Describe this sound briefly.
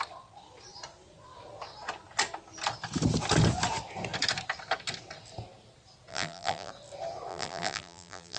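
Irregular small clicks, taps and scrapes of the plastic and metal parts of a 1:18 diecast model car as they are handled and pushed into place.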